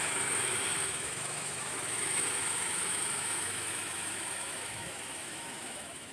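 Motor scooter engine running as the rider pulls away, fading as it moves off about four and a half seconds in. A steady high-pitched whine sits behind it.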